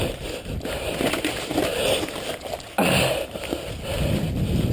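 Mountain bike riding fast over a dirt trail covered in dry leaves: tyres rolling and the bike rattling over the rough ground, with a sudden loud jolt about three seconds in.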